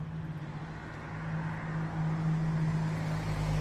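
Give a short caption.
Street traffic on wet pavement.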